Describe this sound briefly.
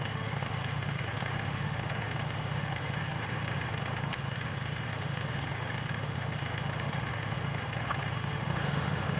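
Compact tractor engine idling steadily, with a few sharp knocks scattered through it as sawn boards are handled and stacked.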